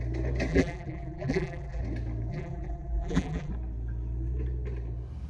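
Mini excavator running with a steady low engine hum, with several sharp metallic clanks and knocks from the machine at work, the loudest about half a second in and again near the middle. Near the end this gives way to an even hiss.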